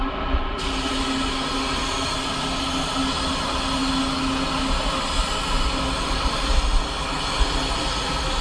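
Gravity-feed paint spray gun hissing steadily as it sprays, over the constant rumble of a paint booth's ventilation.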